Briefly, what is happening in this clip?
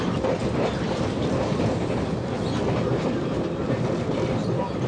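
Ride noise aboard a 1920 Brill electric railway car under way: a steady, loud rumble of wheels on track, with a faint steady hum and scattered clicks and rattles of the wheels and car body over the rails.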